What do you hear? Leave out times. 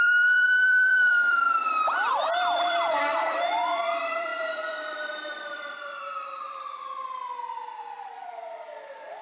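Fire apparatus siren starting up loud with a rising wail.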